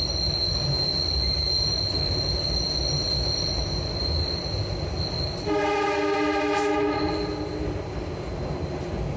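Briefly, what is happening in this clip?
SEPTA Broad Street Line subway train running through a tunnel with a steady low rumble, heard from the front of the train.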